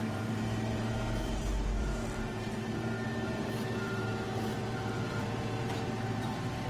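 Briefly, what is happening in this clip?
Diesel engines of an asphalt paver and the dump truck feeding it running steadily during street paving.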